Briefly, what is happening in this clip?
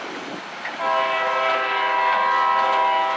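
Locomotive air horn on the lead unit, BNSF 1691, an EMD SD40-2, sounding a series of long blasts with shorter ones between: the warning sequence for a grade crossing as the train approaches.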